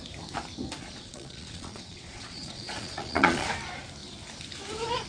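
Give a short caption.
Goats bleating in short rising calls a few times from a wooden pen, the cries of goats wanting to be fed, which the keeper puts down to a bottle-fed kid wanting its milk.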